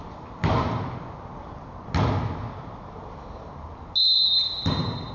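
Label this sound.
ball bounce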